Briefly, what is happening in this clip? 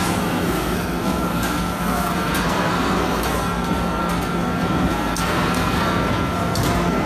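Short-cycle melamine hot press line running, with a steady machine hum and noise.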